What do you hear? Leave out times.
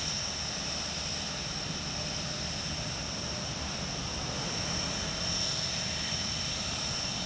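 Panavia Tornado GR4 jet engines running at taxi power: a steady jet rumble with a continuous high-pitched whine.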